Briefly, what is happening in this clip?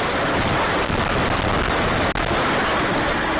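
Steady road and wind noise of a moving car as picked up by a dash camera.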